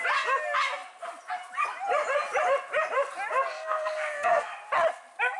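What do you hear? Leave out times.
A pack of boar-hunting dogs yelping and barking excitedly, many quick high yelps overlapping, with a few longer drawn-out whines among them.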